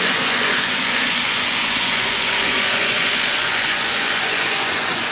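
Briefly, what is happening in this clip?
N gauge Class 321 model electric multiple unit running at speed, its DCC sound decoder playing AC electric traction motor sounds through its small speaker over the rush of its wheels on the track. The sound grows gradually louder.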